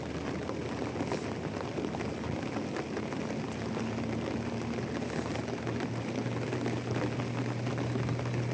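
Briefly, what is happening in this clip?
Steady rain falling, an even crackling patter.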